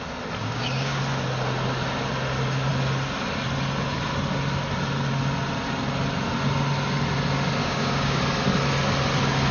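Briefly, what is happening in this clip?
Diesel engine of a Tata tractor-trailer truck running steadily under load as it drives through a shallow river, over a constant rush of water.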